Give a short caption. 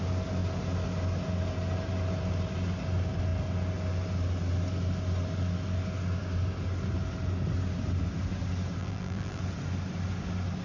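Tracked rice combine harvester running steadily under load while harvesting.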